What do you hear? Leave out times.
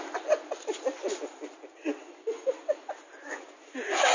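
Human voices.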